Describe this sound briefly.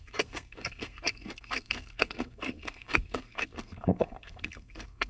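Close-miked crunching and chewing of crisp, sauce-glazed spicy boneless fried chicken.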